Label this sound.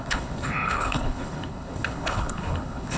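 dissecting instruments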